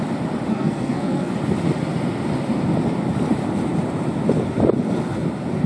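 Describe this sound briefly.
Ocean surf breaking against rocks and washing into a cove, a steady churning wash of waves, with wind buffeting the phone's microphone.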